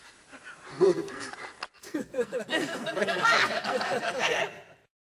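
Men laughing and giggling in short, wavering bursts after a single sharp click near the start; the laughter stops abruptly about four and a half seconds in.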